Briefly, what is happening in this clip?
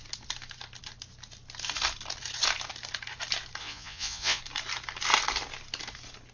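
Trading-card pack wrapper crinkling and tearing in gloved hands, with cards rustling as they are pulled out and handled.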